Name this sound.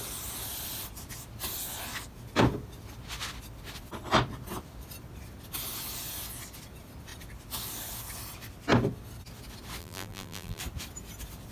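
rag wiping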